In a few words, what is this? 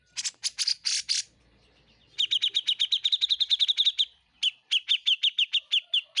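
bulbul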